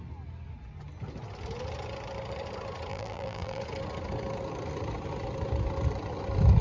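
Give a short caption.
Mountain-coaster sled running along its rail toward the listener.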